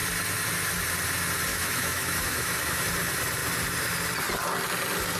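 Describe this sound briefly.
Power drill running a 3/8-inch pilot-point twist bit through the Jeep's painted body sheet metal.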